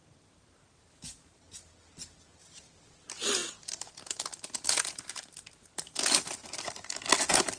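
A Bowman Chrome trading-card pack's plastic wrapper being torn open and crinkled by hand, starting about three seconds in as a run of sharp crackles, after a few faint clicks.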